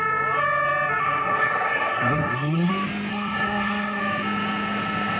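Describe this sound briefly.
An alternating two-tone siren sounds.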